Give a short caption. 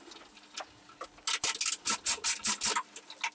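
Sharp metallic clicks of a hand tool tightening the bottom fitting of a WP AER 48 fork leg held in a vise: a few scattered clicks.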